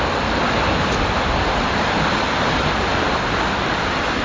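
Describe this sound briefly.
Water rushing and churning as it pours from a concrete outfall into a canal: a steady, even rush.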